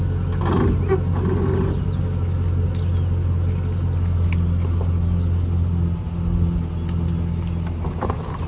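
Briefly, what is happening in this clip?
Pickup truck engine running at a low steady idle as the truck creeps forward, towing a utility trailer out from under an engine hung on a hoist.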